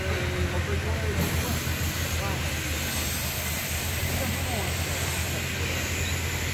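Steady industrial noise of a ship being fitted out: a constant low hum under a loud hiss, with faint distant voices. The hiss grows brighter about a second in.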